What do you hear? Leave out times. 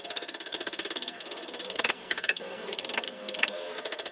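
Steel hand chisel scraping and paring wood, a fast chattering rasp in runs broken by short pauses.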